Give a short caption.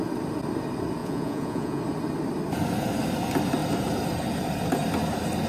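Two-burner propane camp stove running with a steady rush of flame under its pots. There are a few light metallic clicks.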